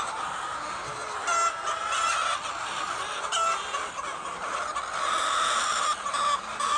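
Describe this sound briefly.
A flock of hens clucking and calling in a continuous overlapping chatter.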